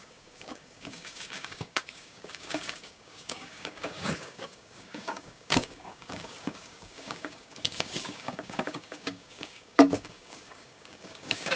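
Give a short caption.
Cardboard packaging of a Canon EOS M100 camera box being opened and handled: flaps and inserts rustling, sliding and tapping in irregular bursts.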